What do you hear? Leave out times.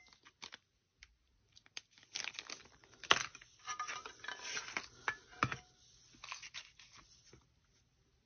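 Handling noises from unpacking: a small box being moved and paper cards and inserts rustling, with a few sharp taps, in bursts with quiet stretches between.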